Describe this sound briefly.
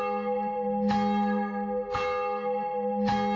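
A ring of six church bells, tenor 9 cwt in A♭, rung full-circle and heard close up from inside the bell chamber: a steady, unbroken run of loud strikes, each bell ringing on into the next so that the notes overlap in a continuous hum.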